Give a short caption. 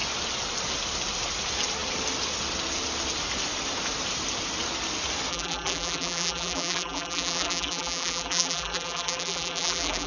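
Steady rain, a recorded rain track.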